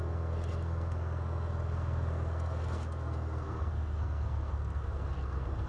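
Engine of a Birkin Seven open sports car running steadily under way, with road and wind noise. The low engine note shifts a little about two-thirds of the way through.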